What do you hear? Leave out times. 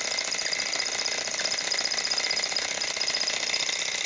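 Small two-piston gamma-type Stirling engine with a glass cylinder running steadily, driving a belt-driven toy generator: a fast, even mechanical rattle of its metal crank and linkages, with a steady high-pitched whine.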